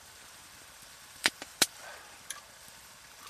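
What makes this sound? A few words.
campfire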